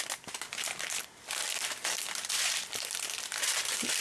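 Clear plastic packaging crinkling as it is handled, in irregular bursts with a brief pause a little over a second in.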